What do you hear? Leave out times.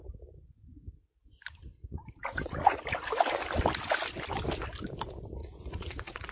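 A Maltese shih tzu's paws splashing and sloshing through ankle-deep water in irregular bursts.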